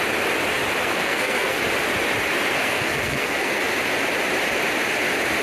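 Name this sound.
waterfall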